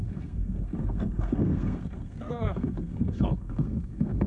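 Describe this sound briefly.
Wind buffeting the microphone over water slapping and splashing against a kayak's hull.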